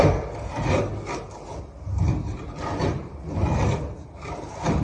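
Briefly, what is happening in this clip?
Hand-turned spoon auger boring through a wooden ship's rib.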